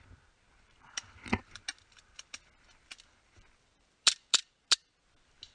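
Airsoft guns firing single shots: a scattering of faint clicks and pops, a heavier knock about one and a half seconds in, then three loud sharp shots in quick succession about four seconds in.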